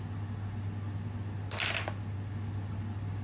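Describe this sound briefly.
Steady low machine hum.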